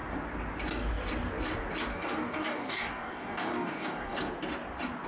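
Hand tool unscrewing the fuel-tank mounting bolts on a Honda VFR800: a run of light, irregular clicks, about two or three a second, over faint rubbing.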